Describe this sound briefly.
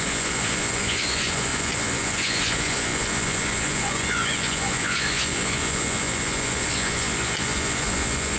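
Steady high-pitched insect drone.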